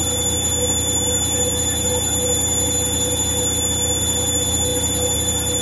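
Hoover H-Wash & Dry washer-dryer in its spin cycle: a steady hum with high-pitched motor whine, and a tone that swells and fades a little more than once a second.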